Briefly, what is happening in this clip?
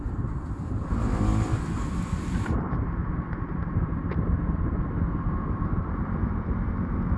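Motorcycle running at road speed in traffic, its engine note buried in steady wind rumble on the microphone.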